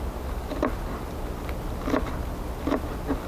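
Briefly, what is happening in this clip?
Kitchen knife chopping lettuce leaves on a plastic cutting board.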